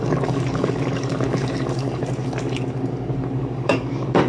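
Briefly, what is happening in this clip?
Chicken, tomatoes and vegetables bubbling in a steaming pot with water just added.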